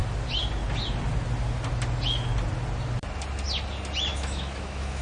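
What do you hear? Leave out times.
Small garden birds chirping.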